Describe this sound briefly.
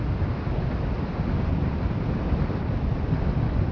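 Steady wind buffeting the microphone, heaviest at the low end, from the airflow of a hang glider in flight.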